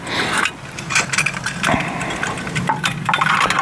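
Light metallic clicks and clinks as the folding legs of a small portable camp stove are folded in and the stove is handled, the clicks coming more often in the second half.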